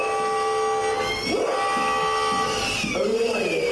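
A fire-alarm siren wailing steadily in several held tones, with dogs barking over it a couple of times.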